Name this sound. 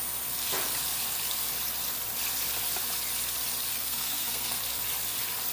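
water tap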